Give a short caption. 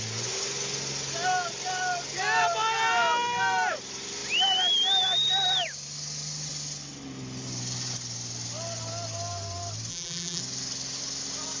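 Jeep Cherokee XJ engine revving in repeated long surges as the stuck 4x4 spins its tyres through deep mud, with the rush of churning mud during each surge. Several voices shout and whoop over it.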